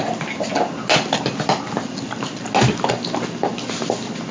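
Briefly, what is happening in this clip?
A dog gnawing a raw beef rib bone: irregular chewing with sharp clicks and cracks of teeth on bone.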